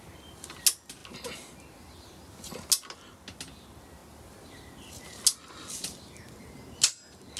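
Click-type torque wrench tightening a motorcycle's front brake caliper bolt to 31 newton metres: a handful of sharp metallic clicks a second or two apart, the last two close together near the end, the wrench clicking over as the set torque is reached.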